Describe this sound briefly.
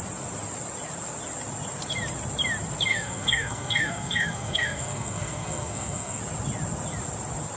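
Northern cardinal singing three phrases, each a quick run of about six down-slurred whistles, over a steady high-pitched insect buzz.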